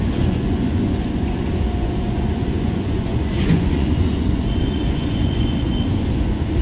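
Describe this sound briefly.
Express train coaches rolling slowly along the track, a steady low rumble of wheels on rails.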